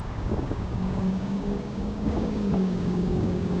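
Wind buffeting the microphone in a loud, low rumble, with a steady engine hum joining about a second in.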